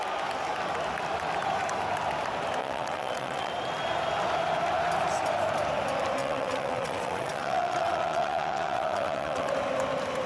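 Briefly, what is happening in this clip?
Large football stadium crowd cheering and shouting after a home goal.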